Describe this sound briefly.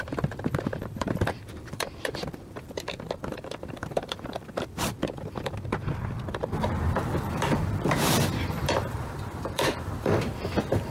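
Sealed sheet-metal ammunition spam can being cut open around its lid with its opener tool: a run of small scraping clicks and crunches.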